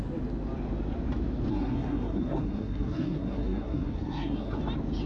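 A large vehicle engine idling nearby, a steady low drone that does not change.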